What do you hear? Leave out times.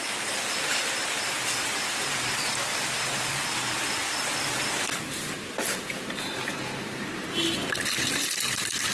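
Dry split firewood sticks knocking and clattering together in quick irregular clatters as they are gathered up and dropped into a plastic crate.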